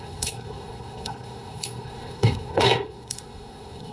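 About six short, sharp clicks and rustles as small fabric scraps are handled on a wooden craft table, the loudest near three seconds in.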